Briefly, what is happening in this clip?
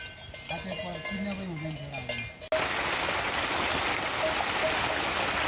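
Livestock bells clinking and ringing, over a low, drawn-out, wavering voice-like call.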